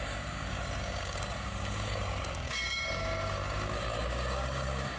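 Sonalika DI 750 tractor's diesel engine running steadily under heavy load as it pulls a loaded soil trolley. About halfway through, a metallic clang rings out and fades over about a second.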